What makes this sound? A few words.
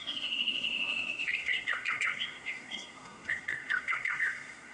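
lesser cuckoo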